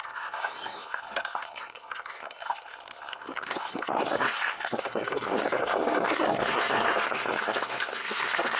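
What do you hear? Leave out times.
Water rushing and splashing against the hull and foils of a Mini 40 radio-controlled hydrofoil trimaran under sail, picked up close on board.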